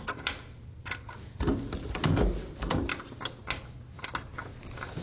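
A metal key being worked in a hotel room door lock: a run of sharp clicks and rattles, with heavier knocks about two seconds in.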